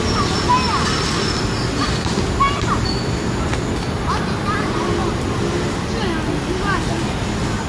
安邦公園, Zhonghe Dist., New Taipei City - in the Park
in the Park, Sony ECM-MS907, Sony Hi-MD MZ-RH1
New Taipei City, Taiwan, 29 June 2011, 22:11